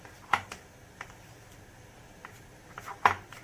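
Cream-and-flour kofta mixture being mixed in a glass bowl: scattered short clicks and taps against the bowl, the loudest a little before the end.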